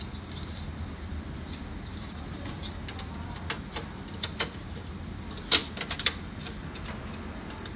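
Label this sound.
printer parts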